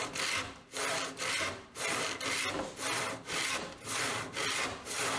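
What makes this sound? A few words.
hand saw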